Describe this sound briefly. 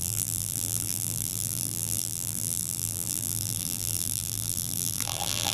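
Water churning in a small ultrasonic cleaner tank as a small pump circulates water and air through tubes into it, stirring up microbubbles.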